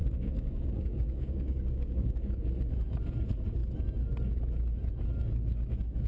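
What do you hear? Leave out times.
Car engine and road noise heard from inside the cabin while driving, a steady low rumble. The engine note rises a couple of times as the car picks up speed.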